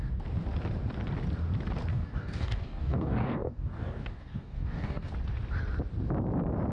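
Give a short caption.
Wind noise on a helmet camera's microphone as a downhill mountain bike descends a rocky dirt trail at speed, with knocks and rattles from the bike over stones and roots.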